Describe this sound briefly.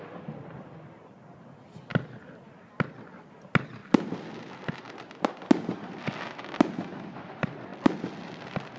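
Fireworks display.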